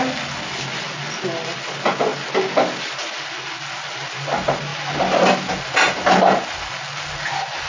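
Onion, tomato and masala sauce sizzling in a frying pan while it is stirred, the utensil scraping and knocking against the pan several times, loudest twice near six and a half seconds in. A low steady hum runs underneath.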